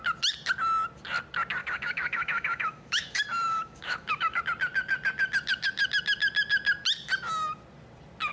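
A baby bird peeping rapidly and high, about eight peeps a second, in several runs with short breaks: begging calls.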